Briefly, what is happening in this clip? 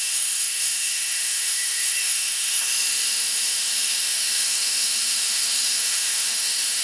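Bench belt sander running steadily, its abrasive belt rubbing the varnish off a wooden hammer handle.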